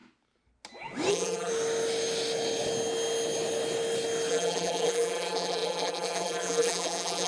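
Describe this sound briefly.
Milwaukee M18 Gen 1 cordless wet/dry vacuum.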